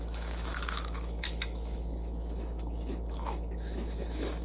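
Biting into a crumb-coated fried corn dog and chewing it, with a few crisp crunches in the first couple of seconds, then softer chewing.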